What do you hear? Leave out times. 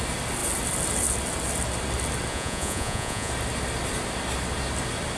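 Steady outdoor background noise: a constant low rumble under an even hiss, with no distinct events.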